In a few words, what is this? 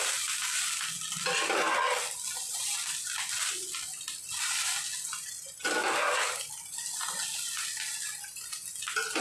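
spatula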